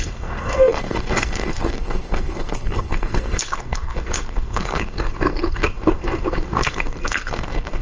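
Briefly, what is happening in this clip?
Close-miked eating sounds through a clip-on microphone: wet chewing and smacking, with slurps as strands of saucy food are sucked in, making a dense run of small clicks and squelches.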